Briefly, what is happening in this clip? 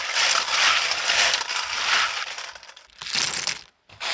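Small snails being scrubbed by hand in a stainless steel bowl of water: their shells clatter against each other and the metal bowl, with water splashing.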